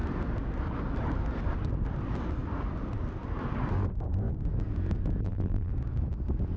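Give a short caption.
Wind buffeting the microphone over the running engine of a Yamaha Cygnus 125 scooter, a single-cylinder four-stroke, as it rides through town traffic.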